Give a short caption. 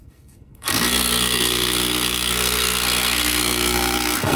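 Rotary hammer driving a long punch against a rusted motor shaft to knock it out of a blower wheel's hub.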